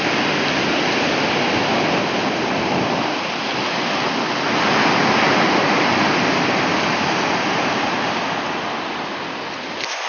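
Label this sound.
ocean waves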